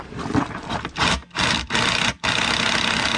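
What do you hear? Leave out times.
Cordless impact wrench driving the bolt of a BeadBuster XB-455 bead breaker to push a tyre's bead off an alloy wheel: a string of short trigger bursts, a pause.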